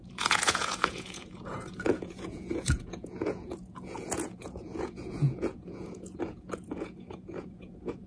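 A person biting into a lavash flatbread piled with pastrami, cheese and sautéed cabbage, with a loud crunch about half a second in. Chewing follows, with small irregular crunches and mouth clicks.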